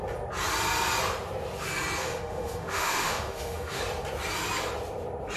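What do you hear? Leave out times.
Electric motors and gearboxes of a Huina RC excavator whining in short stop-start bursts as it is driven and worked.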